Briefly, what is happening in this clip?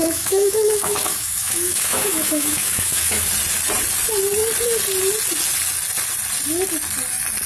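Chopped tomato, carrot, onion and scrambled egg sizzling in hot oil in an aluminium kadai as a slotted metal spatula stirs and scrapes the pan.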